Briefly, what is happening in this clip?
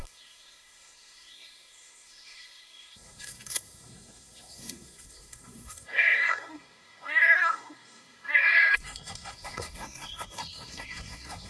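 Domestic cat meowing: three drawn-out meows.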